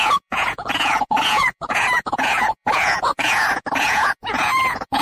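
White-breasted waterhen (ruak-ruak) calling: a fast, unbroken run of harsh repeated calls with short breaks between them. It is a bird-lure call used to draw the species in.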